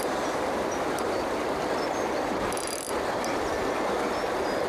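Steady rush of a fast-flowing river. Two short high-pitched rasps cut in, one just after the start and one about two and a half seconds in.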